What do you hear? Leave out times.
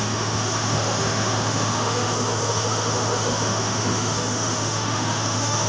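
Gas welding torch flame burning with a steady hiss over a constant low hum.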